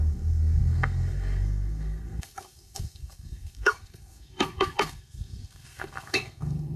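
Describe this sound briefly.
Raw chopped green beans, chicken and vegetables being mixed by hand and with a wooden spoon in a large metal cooking pot, with scattered knocks and clinks against the pot.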